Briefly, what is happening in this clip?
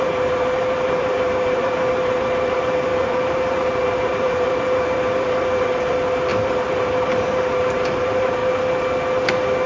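Colchester Triumph 2000 geared-head centre lathe running under power with its chuck spinning: a steady mechanical hum with a constant pitched tone from the 7.5 hp motor and headstock.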